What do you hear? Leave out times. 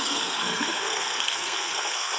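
Bathroom sink tap running steadily, the stream of water hitting a fabric trouser leg and splashing into the ceramic basin.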